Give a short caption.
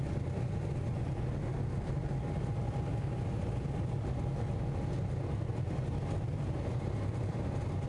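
Embraer 190's General Electric CF34-10E turbofans at takeoff thrust, heard from inside the cabin along with the rumble of the wheels on the runway: a steady, loud, low roar with a thin steady whine above it.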